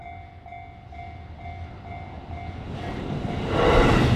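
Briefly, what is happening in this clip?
Japanese level-crossing warning bell ringing.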